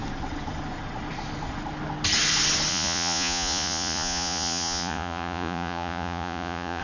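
Scania OmniLink CL94UB city bus running steadily, with a sudden loud hiss of compressed air from its pneumatics about two and a half seconds in, lasting nearly three seconds and cutting off.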